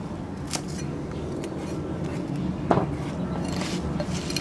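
Cleaver chopping leafy green stalks on a wooden chopping block: a few irregular sharp knocks, the loudest about three seconds in, over a steady low background noise.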